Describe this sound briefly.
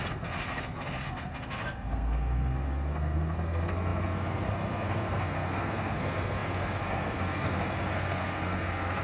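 Large crawler bulldozer's diesel engine running hard as it pushes rocky earth.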